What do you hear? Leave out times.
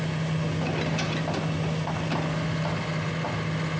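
Komatsu PC400LC-8 excavator's six-cylinder turbo diesel engine running steadily, with a strong low hum.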